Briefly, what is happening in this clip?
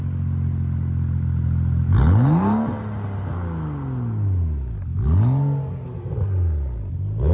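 BMW 640i's turbocharged inline-six blipped repeatedly in free revs through an aftermarket T1 valved cat-back exhaust with quad tips.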